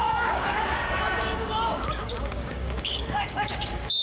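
Players shouting and calling out during a five-a-side football match, loudest in the first two seconds. In the second half come several sharp thuds of the ball being kicked on the hard court.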